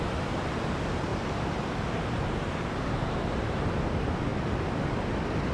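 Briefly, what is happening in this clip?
Ocean surf on a sandy beach: waves breaking offshore and shallow foamy water washing in and swirling around a rock.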